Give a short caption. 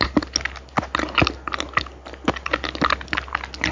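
Close-miked mouth chewing a bite of soft yellow cheesecake: wet, sticky chewing with many small mouth clicks and a couple of brief pauses.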